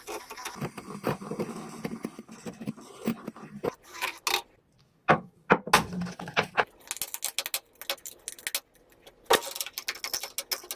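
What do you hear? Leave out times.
Iced-coffee making sounds: scattered clinks and knocks of ice and glassware.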